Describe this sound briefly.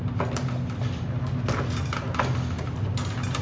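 Chain-link kennel fence rattling and clinking in short, irregular clicks as a dog stands with its paws up on it, over a steady low hum.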